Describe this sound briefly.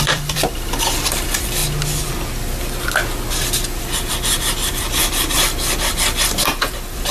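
Black cardstock pages being handled and slid over a cutting mat: faint rustling and rubbing of paper with a few light taps.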